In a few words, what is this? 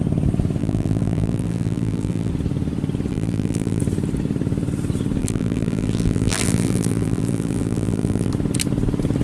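engine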